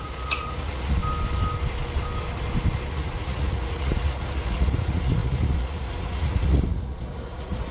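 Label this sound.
backup alarm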